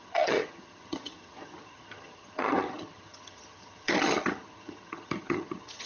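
Cereal bowl, its lid and a matching spoon being handled and set down: three sharp knocks and clatters, about half a second in, two and a half seconds in and four seconds in, with lighter clicks near the end as the spoon is laid on the lid.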